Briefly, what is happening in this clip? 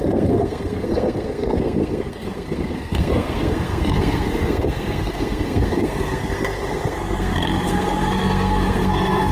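Small Komatsu D21P crawler dozer's diesel engine running as the machine travels.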